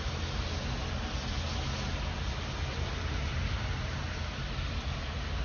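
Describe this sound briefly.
Heavy rain falling steadily on wet pavement, with a constant low rumble underneath and scattered sharp drop clicks.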